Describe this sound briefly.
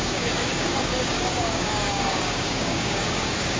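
Steady low engine hum of an airport apron.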